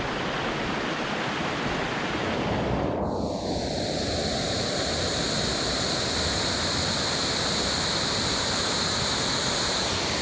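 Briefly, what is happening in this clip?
Waterfall: falling water rushing and splashing over rock in a steady, unbroken rush.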